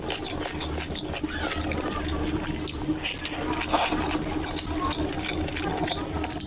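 Wet chewing and lip smacking, with fingers squelching and mixing through watery fermented rice (panta bhat); many small, irregular clicks and smacks.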